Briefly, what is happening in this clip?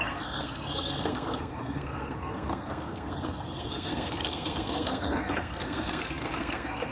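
ARRMA Mojave 4S RC desert truck's brushless electric motor whining up and down with the throttle as it slides on loose dirt, its tyres spinning and spraying dirt, with a few sharp knocks along the way.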